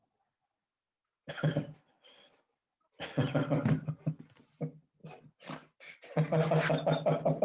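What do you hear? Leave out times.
A man laughing.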